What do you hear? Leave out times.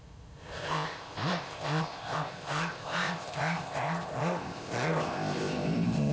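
Ski-Doo MXZ XRS 800 E-TEC snowmobile's two-stroke engine idling low.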